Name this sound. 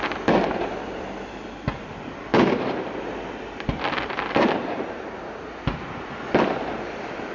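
fireworks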